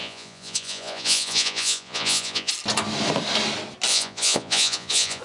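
Clicks, clinks and rattles of metal bolts and anchor-point brackets being handled and threaded in loosely by hand on a metal cargo storage shelf, with a couple of longer rattling scrapes in the middle.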